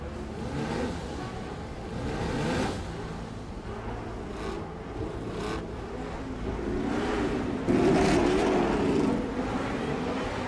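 Several 1970s Formula One race car engines revving on the starting grid, their pitch rising and falling in overlapping glides. A louder surge of revving comes about seven and a half seconds in.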